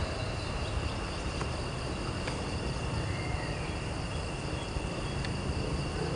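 Steady high-pitched insect chirring over faint outdoor background hiss.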